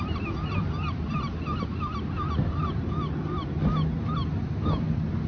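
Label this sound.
bird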